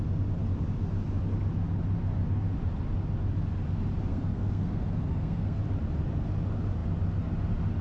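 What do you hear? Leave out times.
Water churning and rushing as a canal lock chamber floods, over a steady low engine hum.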